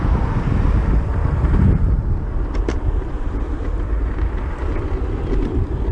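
Steady rumble of a waveboard's small caster wheels rolling on asphalt, mixed with wind buffeting the microphone, and a faint click or two about two and a half seconds in.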